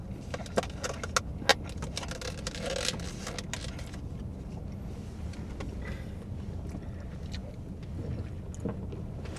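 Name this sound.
coffee cup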